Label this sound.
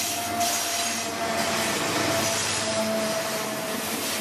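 freight train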